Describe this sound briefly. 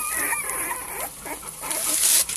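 Cane Corso puppies whimpering and squeaking.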